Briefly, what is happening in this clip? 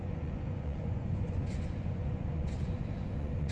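Scania R440 truck heard from inside the cab while driving on the highway: a steady low engine and road rumble, broken by a few short bursts of hiss.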